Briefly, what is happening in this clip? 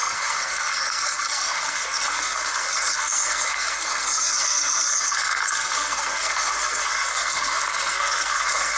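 Nature-sound backing track: steady running water with birds chirping and trilling over it.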